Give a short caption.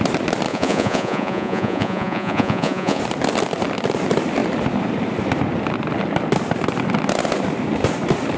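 Fireworks barrage at full intensity: a dense, unbroken run of bangs and crackles, loud throughout.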